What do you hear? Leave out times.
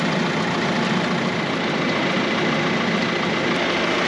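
Tractor diesel engine idling steadily close by, with a few sharp metallic clicks from the front three-point linkage and its pins being handled.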